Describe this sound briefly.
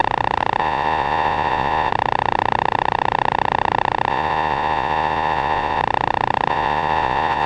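Zenith STOL CH 701's Rotax engine and propeller droning steadily in cruise flight, holding one even pitch.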